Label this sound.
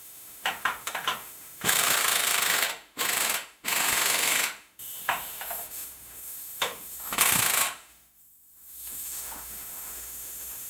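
impact wrench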